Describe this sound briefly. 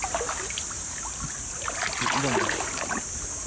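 Water sloshing and splashing as people wade through a shallow, muddy stream, with a steady high-pitched hiss in the background.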